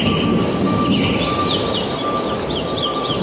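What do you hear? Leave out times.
Birds calling in repeated bursts of short, quick chirps over a soft background hiss.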